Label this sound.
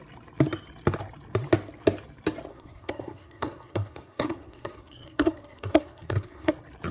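cooking pot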